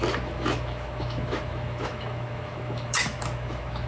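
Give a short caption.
Close-miked eating of shrimp ceviche with tostada chips: quiet chewing and mouth sounds.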